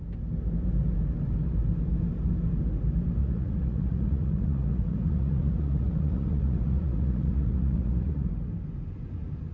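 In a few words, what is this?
car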